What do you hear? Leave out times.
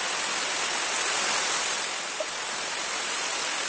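Green bamboo being cut with a blade.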